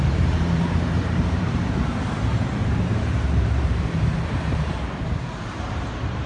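Road traffic passing close by: cars and a van driving past, a steady mix of tyre noise and a low engine drone.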